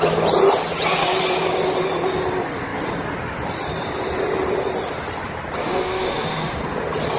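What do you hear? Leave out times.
Losi DBXL-E 2.0 electric 1/5-scale buggy driving across grass.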